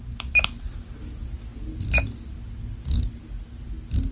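A few faint clicks from an Icom ID-51 handheld radio's VFO dial and keys being worked, about a second apart, two of them with a short high key beep from the radio.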